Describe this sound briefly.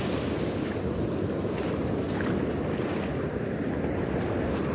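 Loud, steady rushing noise of breaking surf and wind on the microphone.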